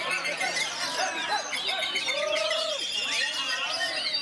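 Many caged songbirds singing at once, oriental magpie-robins among them: a dense, continuous mix of overlapping whistles, trills and chirps, with a few longer held whistled notes.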